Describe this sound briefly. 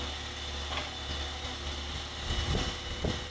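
Diesel engine of an O&K MH Plus wheeled excavator running steadily and smoothly as the machine swings and works its boom and bucket.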